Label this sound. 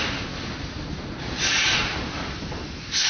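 sound installation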